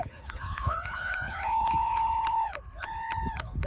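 Sideline spectators' voices shouting long, drawn-out calls, each held for about a second, with sharp clicks scattered throughout.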